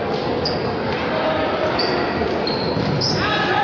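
Voices and play echoing around a large sports hall during an indoor futsal match: steady chatter and calls from players and spectators, with thuds of the ball on the hard court and several brief high squeaks.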